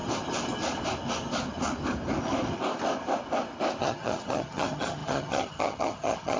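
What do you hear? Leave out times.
Goods train of open wagons and a brake van rolling past slowly.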